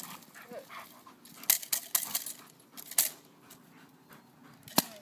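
Dog panting and scuffling while gripping a helper's bite sleeve during protection training, with several sharp clicks and rattles scattered through, the loudest about four and a half seconds in.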